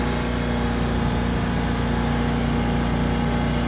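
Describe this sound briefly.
Small engine idling steadily, an unchanging hum.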